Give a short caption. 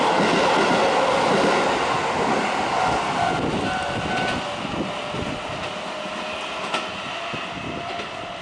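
Keikyu N1000 series electric train with Siemens VVVF inverters, the 'Doremifa' train, accelerating away from the platform.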